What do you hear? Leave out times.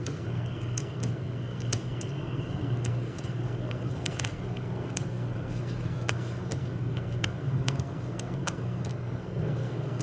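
Scattered small clicks and taps of hand tools and parts being handled on a phone-repair bench, over a steady low hum.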